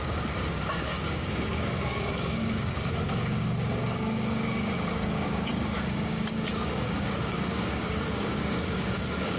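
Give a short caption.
Steady low rumble of roadside street noise, with voices in the background.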